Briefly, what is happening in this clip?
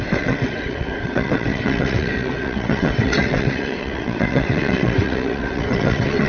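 Train of passenger carriages passing close by at speed: steel wheels clattering over the rail joints in a steady, regular clickety-clack, with a faint steady whine from the running gear.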